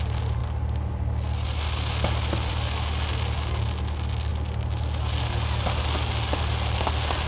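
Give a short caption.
Fireworks hissing and crackling: a steady hiss that swells and fades.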